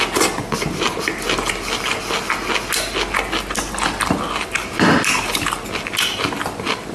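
Close-miked chewing of a mouthful of rice: many short, wet mouth clicks, with a sharper click about four and a half seconds in.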